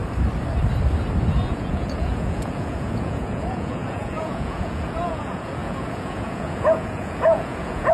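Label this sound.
dog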